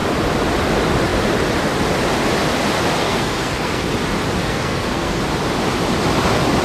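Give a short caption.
Sea surf.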